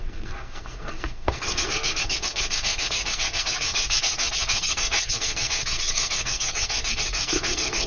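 Micro-fine foam-backed sanding pad rubbed quickly back and forth over a wet polymer clay piece in an even rhythm of about six strokes a second, starting about one and a half seconds in. This is the final, finest stage of wet sanding.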